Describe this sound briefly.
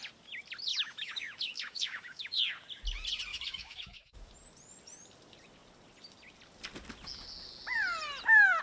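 Wild birds calling and chirping: rapid trills and quick sliding whistles.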